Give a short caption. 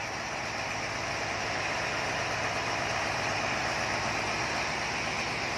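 Large diesel engine on a sand-pumping barge running steadily, driving the sand pump through its gearbox and shaft coupling.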